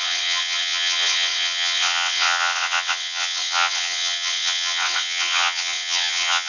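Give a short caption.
Mortising machine running, its bit cutting a long slot in a wooden board.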